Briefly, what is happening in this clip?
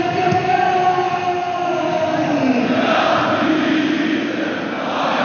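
Football stadium crowd chanting and singing in swelling waves that rise and fade several times.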